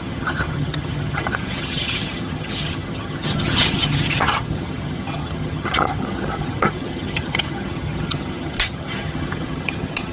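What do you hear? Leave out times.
Hands opening the cardboard box of an Apple Pencil (2nd generation): paper and cardboard tearing and scraping, with clicks and taps from the box lid and inner tray.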